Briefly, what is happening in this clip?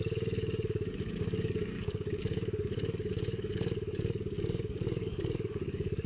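Small pit-bike engine running steadily under way on a rough, muddy trail, with frequent knocks and rattles from the bike over the ground.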